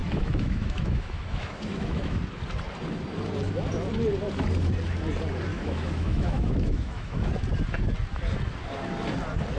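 Wind buffeting the microphone, with voices of passers-by in the background. A low steady hum runs for a couple of seconds in the middle.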